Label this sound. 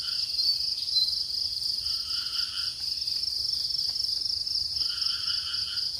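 junglefowl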